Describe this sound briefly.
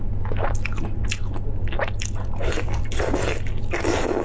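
A person chewing and biting into braised meat on the bone close to a clip-on microphone: irregular wet smacks, bites and small crunches throughout. A steady low hum runs underneath.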